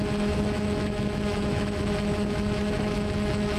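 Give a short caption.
Multirotor drone's electric motors and propellers whining steadily at one pitch.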